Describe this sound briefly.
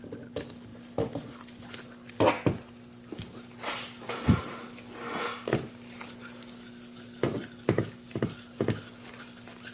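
Scattered clicks and taps of small M3 screws and drone-frame parts being handled and screwed in by hand.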